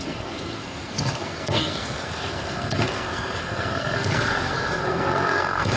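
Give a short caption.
A heavy cleaver chopping a common carp on a wooden block, about ten sharp knocks at irregular intervals, over a steady hum of street traffic.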